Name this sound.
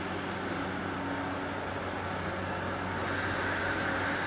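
fibre opening machine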